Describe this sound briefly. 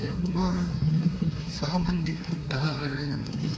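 Steady low rumble of a car's engine and tyres heard inside the cabin while driving slowly on a rough, wet rural road.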